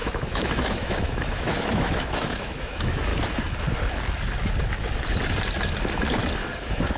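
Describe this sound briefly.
Mountain bike descending a dry dirt singletrack. Wind buffets the microphone over the rush of the tyres on dirt, and frequent knocks and rattles come from the bike as it hits roots and bumps.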